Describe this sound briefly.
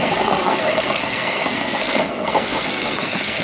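Battery-powered Trackmaster toy train motors whirring as the engines run on plastic track, with wheel rattle.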